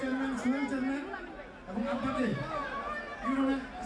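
A dense crowd of men shouting and talking over one another, with loud drawn-out calls that rise out of the general chatter.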